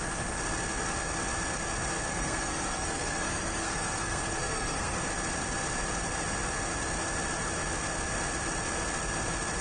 Computer - Laptop - CD - Spin up
Laptop CDROM drive spins up, spins down, resets head, spins up again, and reads disk.
computer, spinup, laptop